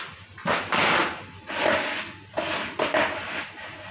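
Plastic-bodied electrical fittings being shifted and set down on a wooden tabletop: about four knocks and short scrapes.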